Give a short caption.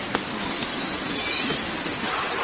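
A steady, high-pitched insect chorus drones without a break.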